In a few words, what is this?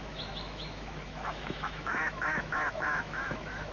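duck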